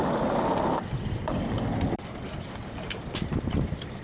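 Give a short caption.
Rebar bending machine running, its turntable swinging round to bend a bundle of steel bars against the pins, with scattered clanks and knocks of steel.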